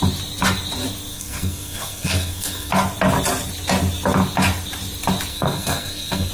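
A plastic spatula scraping and knocking against a nonstick frying pan as it stirs a wet onion and tomato mixture, in irregular strokes about once or twice a second.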